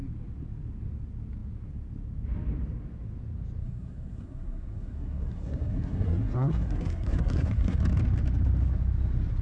Berlin: Vermessungspunkt Friedel- / Pflügerstraße - Klangvermessung Kreuzkölln ::: 17.12.2010 ::: 16:12
Berlin, Germany, 17 December, 17:53